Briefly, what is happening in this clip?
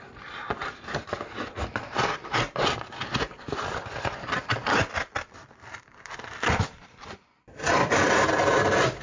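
Folding pocket knife blade slicing through corrugated cardboard: irregular rasping, sawing strokes, with the cardboard rustling and knocking on the bench between cuts.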